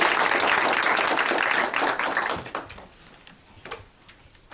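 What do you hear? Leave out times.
Audience applauding.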